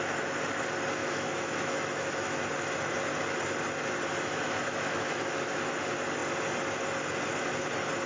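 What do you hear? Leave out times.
Ford Duratorq TDCi turbodiesel pickup engine running hot at a steady 2,500 rpm.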